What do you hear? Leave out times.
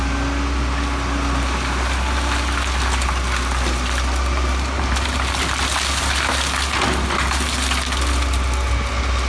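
Case hydraulic excavator's diesel engine running steadily.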